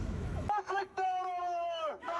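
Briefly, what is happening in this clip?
A man chanting slogans through a handheld megaphone amid a crowd of marchers, in loud, drawn-out shouted phrases.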